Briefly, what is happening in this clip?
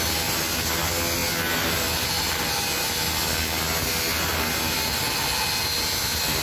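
Angle grinder switched on.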